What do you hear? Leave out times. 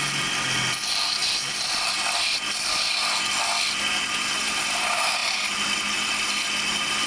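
Wood lathe running with a steady hum while a hand-held turning tool cuts a spinning wooden spindle, the cuts coming and going as a scraping hiss.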